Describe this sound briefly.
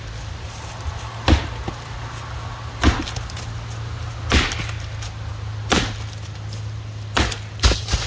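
A six-pound Council Tool FE-6 axe chopping into a standing block of wood.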